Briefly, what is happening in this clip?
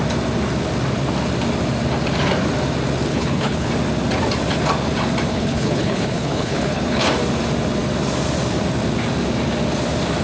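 SANY compact excavator's diesel engine running under hydraulic load as it digs and swings, its note strengthening and easing with the work. A few sharp knocks come through from the bucket working in the rubble.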